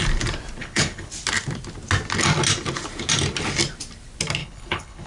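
A die-cast Hot Wheels toy truck being handled on a wooden tabletop: irregular light clicks and taps as its hinged cab and body parts are worked open.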